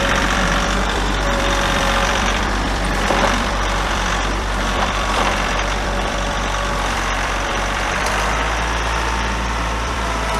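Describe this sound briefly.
Compact tractor with a front loader.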